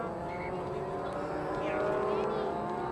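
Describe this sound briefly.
A motor vehicle engine accelerating through its gears, its pitch climbing slowly, dropping back at each change and climbing again.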